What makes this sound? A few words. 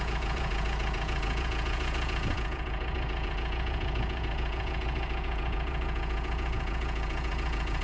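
tractor engine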